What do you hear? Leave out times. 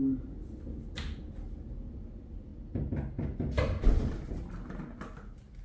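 Handling noise: scattered light clicks and knocks.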